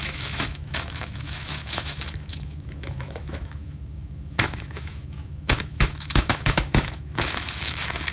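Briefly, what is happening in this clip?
A clear plastic zip-lock bag crinkling as it is handled, in two stretches. Between them come a quick run of sharp clicks and snaps, the loudest sounds here.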